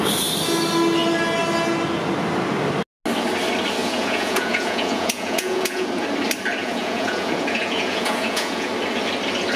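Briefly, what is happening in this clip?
Hot oil in a wok over a gas burner: a steady hiss with faint crackles and a low hum.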